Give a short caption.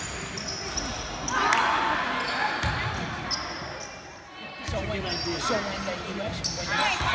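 Live basketball game sound in a gym: a basketball bouncing on the hardwood floor amid spectators' voices and shouts, in bouts that change abruptly from clip to clip.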